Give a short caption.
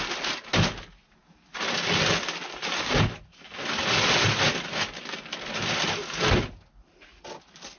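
A plastic grow bag full of compost crinkling as it is shaken and handled, with about ten heavy thuds as it is thrown down and beaten on a gravel floor. The beating loosens the compost, which has been compacted by stacking.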